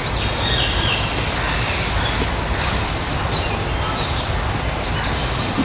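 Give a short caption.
Woodland ambience: small birds give many short, high chirps throughout, over a steady low background rumble.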